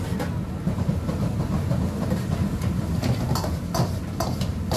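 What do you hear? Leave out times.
Metal ladle and spatula clanking and scraping against a steel wok as fried rice is stir-fried and tossed, in quick irregular strikes over a steady low hum.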